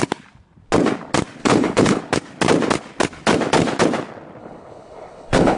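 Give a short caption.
Suppressed 5.56mm M16-type rifle firing. Single shots come first.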